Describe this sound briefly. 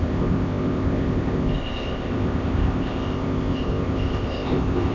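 An R160B subway train with Siemens propulsion running in a tunnel.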